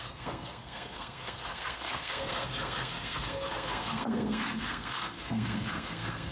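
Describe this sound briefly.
A stiff brush scrubbing a wet, soapy tiled floor in quick, even back-and-forth strokes, with a few dull thumps.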